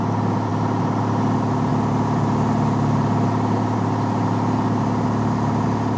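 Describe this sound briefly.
Piper Lance's single piston engine and propeller droning steadily, heard from inside the aircraft during the landing approach.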